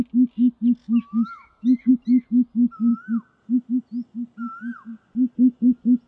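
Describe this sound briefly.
Greater coucal calling.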